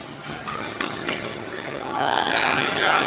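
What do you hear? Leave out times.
A basketball being dribbled on a hardwood gym floor, with short high sneaker squeaks from players running, in a large echoing gym.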